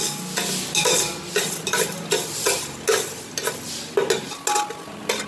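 Metal spoon stirring melting sugar in an aluminium pot, scraping and clinking against the pot's bottom and sides in irregular sharp strokes as the sugar caramelizes.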